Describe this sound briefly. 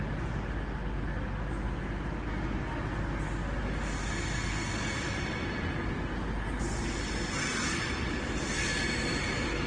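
Class 390 Pendolino electric train pulling away with a steady low rumble from its motors and wheels.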